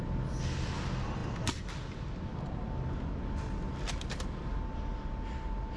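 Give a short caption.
Foam-dart blaster fire during a Nerf game.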